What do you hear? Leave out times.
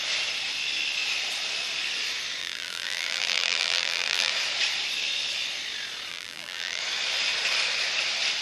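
Insects singing outdoors.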